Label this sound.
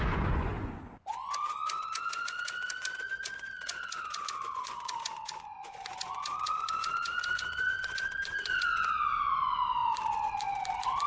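siren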